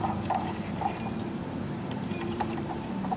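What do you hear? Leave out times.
Wooden spoon stirring rice and onions in a frying pan, giving irregular light clicks and knocks against the pan over a steady low hum.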